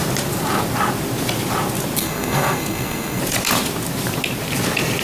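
Soft rustling of papers being handled and leafed through, a few faint rustles spread out, with one sharper crisp rustle about three and a half seconds in, over quiet room tone.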